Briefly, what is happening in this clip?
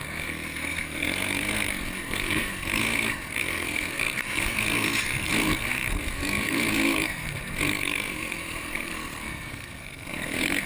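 Dirt bike engine heard close up from on board, revving up and down over and over as the bike is ridden across sand dunes.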